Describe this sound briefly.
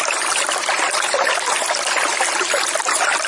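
Flowing water of a small stream, trickling and babbling steadily without a break.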